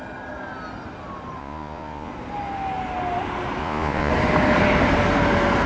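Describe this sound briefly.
Fire engine siren wailing in slow rising-and-falling sweeps as the truck approaches.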